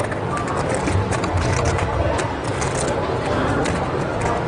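Poker chips clicking as they are handled at the table: light, irregular clicks, several a second.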